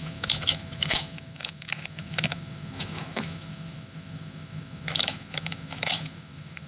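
Silver coins clicking against one another as they are handled and stacked: a handful of sharp, irregular clinks, the loudest about a second in.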